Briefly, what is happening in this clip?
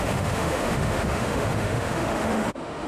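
Sea swell and breaking surf: a steady, loud rush of washing water.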